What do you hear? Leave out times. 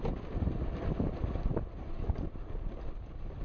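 Wind buffeting the microphone of a shirt-pocket camera on a moving electric bike: a steady low rumble that surges and dips with the gusts.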